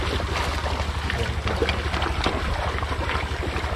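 Water splashing as people wade through shallow river water, over a steady low throb of a boat engine running.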